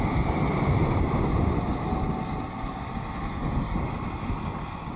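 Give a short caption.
Kubota M6040SU tractor's four-cylinder diesel engine running steadily under load as it pulls a straw round baler.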